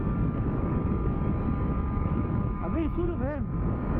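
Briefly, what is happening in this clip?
Honda CB600F Hornet's inline-four engine with an Atalla 4x1 exhaust cruising at a steady speed, its engine note holding one pitch under heavy wind noise on the helmet microphone.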